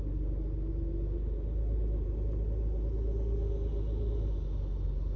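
Cabin noise of a 1970s Toyota Crown 'Kujira' under way: steady low engine and road rumble, with a faint whine that rises in pitch twice as the car picks up speed.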